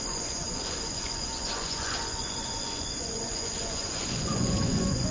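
Rainforest insect chorus: a steady high-pitched drone with no break. About four seconds in, a low rumbling sound rises beneath it.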